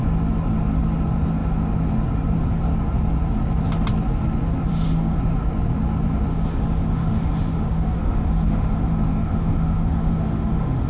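Steady low drone of a ferry's engines underway, heard from inside the ship behind glass, with a few faint clicks about a third of the way in.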